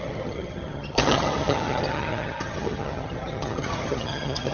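Badminton rackets hitting a shuttlecock in a rally: a string of sharp hits at irregular intervals, the loudest about a second in.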